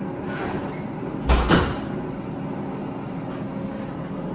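An interior door shutting, two quick knocks about one and a half seconds in with a dull thud.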